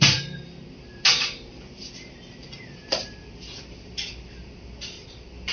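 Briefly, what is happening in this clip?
Hammer tapping a stainless steel window grill and its bracket into place.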